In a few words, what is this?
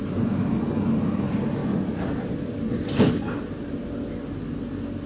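subway train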